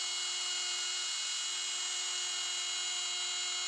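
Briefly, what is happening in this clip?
Electric plunge router running at high speed with a steady high whine as its straight bit cuts grooves into the board.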